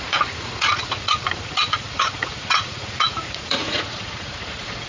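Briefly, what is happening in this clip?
Metal spatula scraping and tapping against a steel wok while chili paste is stirred into hot oil, over a low frying sizzle.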